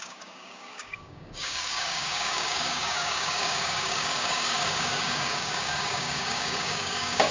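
Water poured from a metal kettle into a hot tray in a preheated oven, hissing loudly into steam for the bread bake. The hiss starts about one and a half seconds in, after a few sharp metal clinks.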